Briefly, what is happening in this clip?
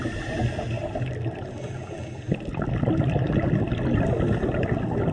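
Scuba regulator breathing heard underwater through a camera housing.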